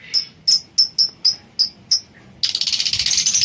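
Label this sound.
lovebird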